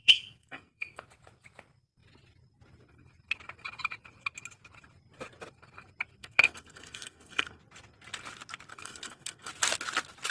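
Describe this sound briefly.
Light metallic clinks, taps and scrapes of motorcycle rear drum-brake shoes, their return springs and the brake panel being handled and fitted, some parts ringing briefly.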